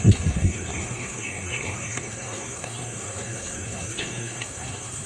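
A few dull thumps and handling noise in the first second as a tilapia thrashes in the gill net, then a small bird calls a quick run of about five falling chirps. A steady high hiss runs underneath.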